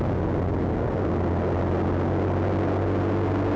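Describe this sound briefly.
Suzuki GSX-R 1100's inline-four engine running at a steady cruise under heavy wind noise on the microphone.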